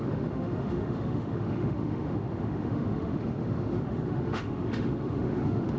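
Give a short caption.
Steady cabin noise inside an Airbus A330-300 in flight: the even rush of airflow and engines, heaviest in the low range.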